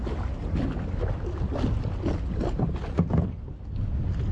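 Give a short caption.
Wind rumbling on the microphone.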